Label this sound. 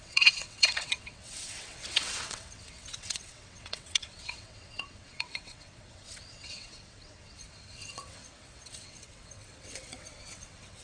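bamboo sticks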